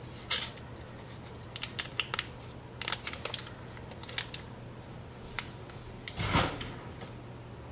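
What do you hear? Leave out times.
Irregular light clicks and clatters of small kitchen items being handled while butter and salt are measured out, over a steady low hum.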